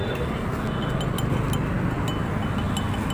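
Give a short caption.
Steel spoon clinking against small glass tumblers as powder is spooned into them: a run of light clinks.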